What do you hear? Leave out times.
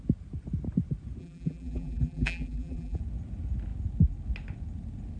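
Dull knocks and bumps of a Stokke Xplory front wheel and fork being handled on a wooden board, with a couple of sharp metal clicks as a screwdriver pries at the locking washer on the axle head.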